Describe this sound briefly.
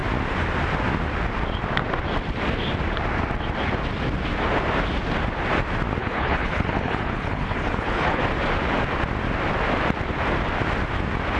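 Steady rush of airflow over the microphone of a camera riding on a radio-controlled slope-soaring glider in flight, with no motor.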